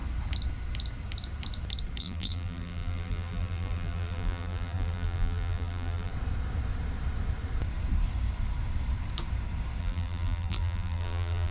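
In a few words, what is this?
alarm clock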